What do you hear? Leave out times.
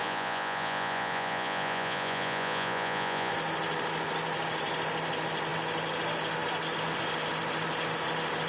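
500 kVA Cummins diesel generator set running under a water-resistance load, its electrodes dipped in a drum of water.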